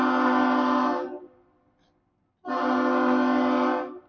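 Great Lakes freighter Philip R. Clarke's horn sounding two long, loud blasts about a second and a half apart as a salute.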